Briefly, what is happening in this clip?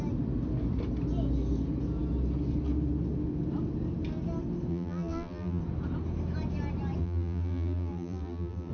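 Airbus A330neo cabin noise heard from a window seat.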